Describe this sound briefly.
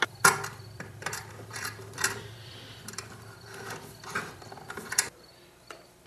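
Scattered clicks, knocks and rustles of sheathed electrical cable being pushed through a clamp connector into a metal electrical box.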